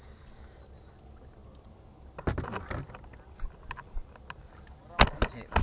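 A run of sharp knocks and thumps from gear being handled in a small outrigger boat, starting about halfway through, over a steady low rumble of wind on the microphone.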